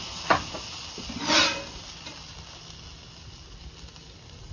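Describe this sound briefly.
Buttered rye bread and burger patties sizzling on a Traeger Flatrock flat-top griddle.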